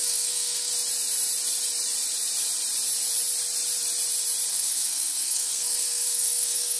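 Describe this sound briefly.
Veneer cutting machine's electric motors running.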